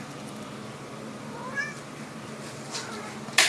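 House cat giving a short, rising meow about halfway through, with a fainter call a second later. Near the end comes a single sharp click, the loudest sound.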